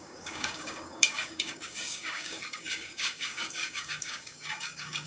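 Hot cooking oil in a steel wok crackling and spitting in irregular pops as it is tested for frying heat, with a sharp tap on the wok about half a second in. The oil has reached frying temperature.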